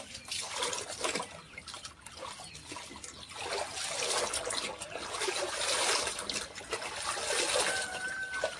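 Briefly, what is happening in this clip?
Clothes being hand-washed in plastic tubs of soapy water: wet cloth swished, lifted and dunked, with splashing and water streaming back into the tub, in uneven bursts with short pauses.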